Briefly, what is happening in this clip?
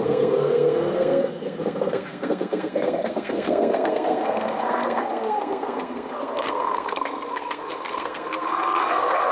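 Crackling clicks from handling and eating crispy battered fried eggplant, under a louder humming drone of unclear source.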